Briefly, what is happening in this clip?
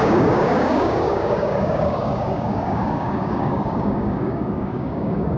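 Aermacchi MB-339 jets of an aerobatic formation passing low overhead.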